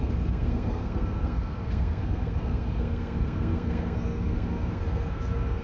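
Running noise inside a JR East 205-series electric train on the Nikko Line, heard in a motor car: a continuous rumble of wheels and running gear with several steady whining tones. The tones hold an even pitch throughout.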